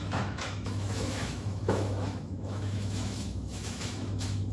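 Crinkly plastic packaging rustling in irregular bursts as a ring light is lifted out of its cardboard box and handled, with a sharp knock at the start. A low steady hum runs underneath.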